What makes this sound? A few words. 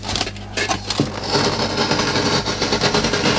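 knife cutting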